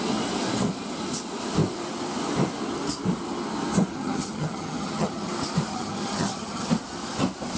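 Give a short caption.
GWR 5205-class 2-8-0 tank locomotive.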